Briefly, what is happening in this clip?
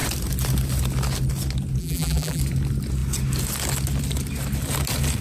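Dry leaf litter rustling and crackling as a hand and a knife blade work through it to cut out small mushrooms.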